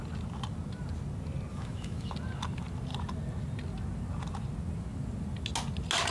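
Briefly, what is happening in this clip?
Small clicks and knocks of die-cast toy vehicles and plastic balls being handled.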